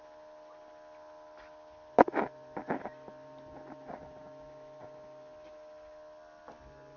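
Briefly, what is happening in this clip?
Steady electrical mains hum.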